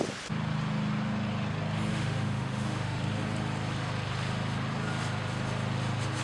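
A steady low mechanical hum with several pitched tones, like a motor or engine running, starting suddenly under half a second in.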